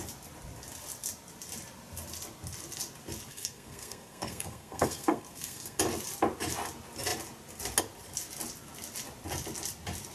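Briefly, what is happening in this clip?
Metal spoon scraping and tapping against a fine mesh sieve in irregular strokes, pressing boiled adzuki beans through it to strip off the skins.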